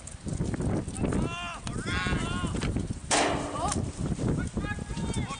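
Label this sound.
whistle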